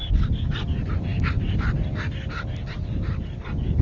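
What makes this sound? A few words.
dog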